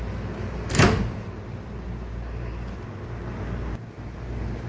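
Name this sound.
microwave door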